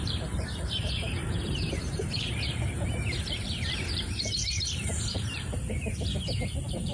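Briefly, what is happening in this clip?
Outdoor pasture ambience: many small wild birds chirping and twittering in quick repeated notes, over a steady low rumble.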